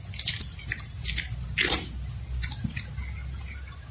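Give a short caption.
Egyptian Mau cat chewing dry kibble, faint irregular crunches.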